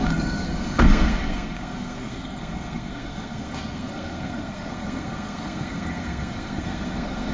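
A Ford Fiesta hatchback's tailgate is pulled down and shut with one loud slam about half a second in, followed by a faint steady background hum.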